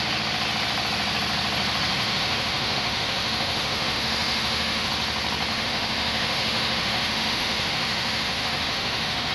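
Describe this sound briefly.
Large sawmill band saw running steadily while ripping a thick log slab fed by hand: a constant motor hum under the steady noise of the blade cutting through the wood.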